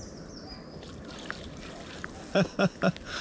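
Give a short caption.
Low, steady outdoor background noise.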